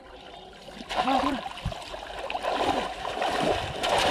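Splashing and sloshing of shallow muddy water as hands churn it around a bamboo polo fish trap pressed into the mud, starting about a second in and swelling several times.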